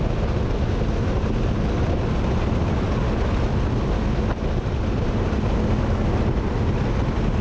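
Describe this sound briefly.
Engine and road noise inside the cab of an older vehicle cruising on the highway, with wind rushing on the microphone.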